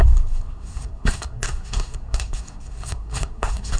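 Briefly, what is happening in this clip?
A deck of cards being shuffled by hand: a quick, irregular run of small sharp clicks.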